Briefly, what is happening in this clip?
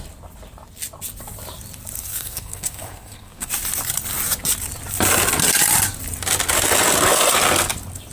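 Dogs eating rice from steel bowls.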